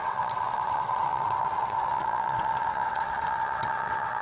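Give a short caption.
OO gauge model train running on the layout: a steady whine that swells as it comes closer, with light ticking of the wheels over the track.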